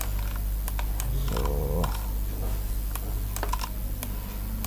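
A handful of sharp, irregularly spaced clicks from a computer keyboard and mouse, over a steady low electrical hum.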